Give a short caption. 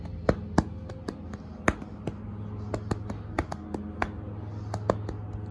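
A hand patting and slapping a horse's neck, in a run of sharp, irregularly spaced pats over a low steady hum.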